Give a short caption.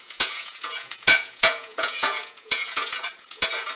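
Whole spices and freshly added curry leaves sizzling in hot oil in a stainless steel pan at the tempering stage. A perforated steel ladle stirs them, scraping and clicking against the pan.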